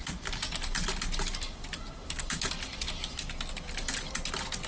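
Typing on a computer keyboard: scattered, irregular key clicks.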